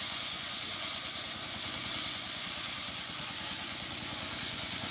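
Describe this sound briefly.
Portable sawmill's large circular saw blade ripping through a gmelina log, driven by a stationary single-cylinder diesel engine running steadily underneath.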